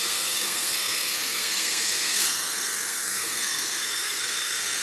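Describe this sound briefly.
Dyson Airwrap hair styler blowing air at the roots of the hair.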